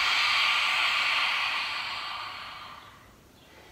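A woman's long, audible open-mouthed exhale, a breathy sigh that fades out over about three seconds.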